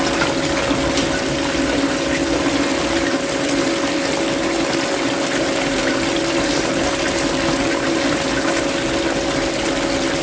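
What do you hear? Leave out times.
Gold Cube concentrator running.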